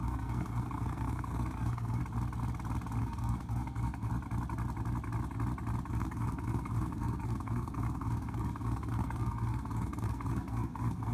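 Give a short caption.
C6 Corvette V8 idling through Kooks long-tube headers and a Billy Boat Bullet exhaust out of quad tips. The idle holds steady, with a regular pulsing lope from the custom Comp Cams camshaft.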